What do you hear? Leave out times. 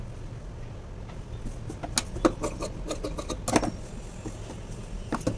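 Cloth rustling with irregular light clicks as a blouse is folded and smoothed by hand on a tailoring table. The handling comes in two spells.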